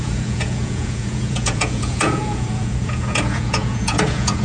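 Sharp metallic clicks and taps as the resaw's blade guide hardware is handled and adjusted: one loud click a little past two seconds in, then a quick run of lighter clicks near the end. A steady low hum runs underneath.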